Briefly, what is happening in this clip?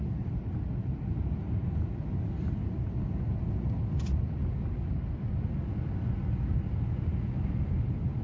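Steady low rumble of a road vehicle's engine and tyres, heard from inside the cabin while it drives along.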